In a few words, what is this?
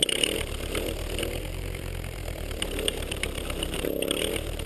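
paramotor engine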